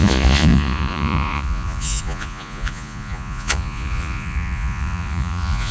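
Fishing rod and reel handled during a cast: rustles and small clicks, a brief hiss about one and a half seconds in, and one sharp click about three and a half seconds in.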